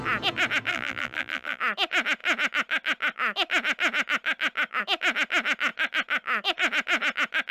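A rapid, unbroken cackling laugh: short 'ha' syllables, about seven a second, each falling in pitch.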